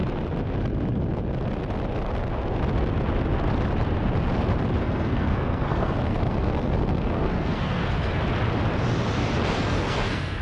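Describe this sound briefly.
Freefall wind buffeting a skydiver's helmet-camera microphone.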